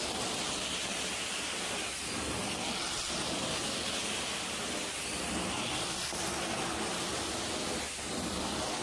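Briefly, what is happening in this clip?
Hot-water carpet extraction wand running over carpet: a steady rushing hiss of spray and suction.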